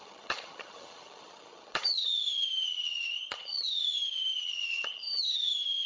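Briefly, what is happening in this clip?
Fireworks.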